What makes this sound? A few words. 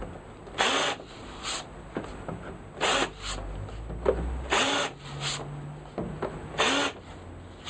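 cordless drill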